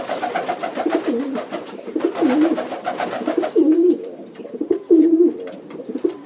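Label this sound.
pigeon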